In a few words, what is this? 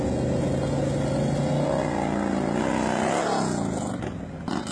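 motorcycle engine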